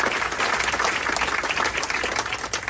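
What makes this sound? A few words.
crowd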